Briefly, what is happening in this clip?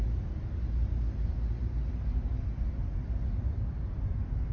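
5-inch FPV quadcopter on Foxeer Donut 5145 toroidal propellers flying freestyle, heard through a phone's microphone: a steady, low-pitched hum and rumble that swells and eases with the throttle.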